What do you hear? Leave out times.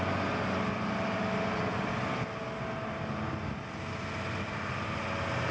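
Caterpillar 325BL hydraulic excavator's diesel engine running steadily as the machine tracks and swings. Its low drone shifts a few times as the load changes.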